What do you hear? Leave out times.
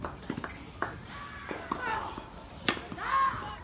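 Sharp cracks of tennis balls being struck and bouncing on hard courts.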